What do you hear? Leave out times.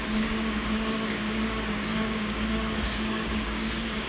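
Steady hum with a low tone and hiss from an office multifunction copier standing ready, its fans running, with a few faint low thumps.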